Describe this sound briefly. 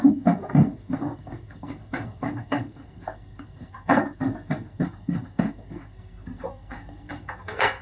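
Hand screwdriver tightening screws into the plastic control-panel housing of a Pentair IntelliFlo variable-speed pool pump: irregular clicks and taps of the tool and hands on the plastic.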